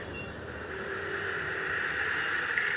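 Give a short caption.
Scooter and car traffic on a rain-wet street heard from a riding scooter.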